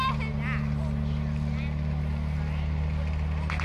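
M4 Sherman tank's engine running with a steady low drone as the tank drives across the grass, with a quick run of clicks near the end.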